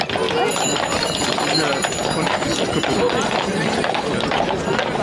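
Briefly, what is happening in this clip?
Hooves of heavy draft horses clopping on cobblestones as they are led at a walk, with many irregular hoof strikes, over a background of crowd voices.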